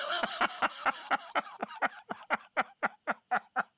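A man laughing hard: a long run of short, even bursts of breath, about five a second.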